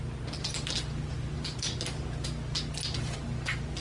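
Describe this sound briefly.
A cat playing with a feather wand toy: scattered light clicks and rattles as the toy and the cat's paws knock about on a tile floor.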